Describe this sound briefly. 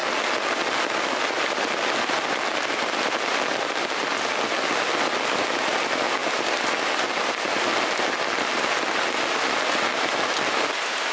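Heavy rain pouring steadily, a dense even hiss.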